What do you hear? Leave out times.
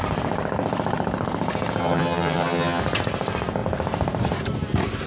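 A small engine running with a rapid, even putter.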